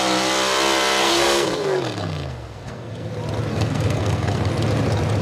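Super stock two-wheel-drive pulling truck's engine at full power hauling the sled. About a second and a half in the throttle comes off and the revs fall away fast as the pull ends, and the engine settles into a rough idle.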